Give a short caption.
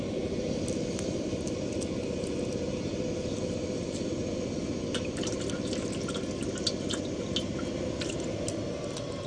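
Small live fish flapping and splashing in shallow water in a steel plate.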